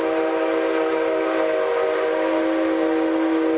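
Whistle of the C57 steam locomotive sounding one long, steady blast, a chord of several pitches held without a break.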